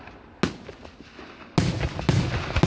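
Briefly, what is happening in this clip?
Aerial firework shells bursting in quick volleys.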